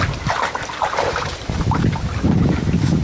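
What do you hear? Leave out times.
Water sloshing and splashing in a plastic kiddie pool as a French bulldog moves and paddles in it, in uneven bursts.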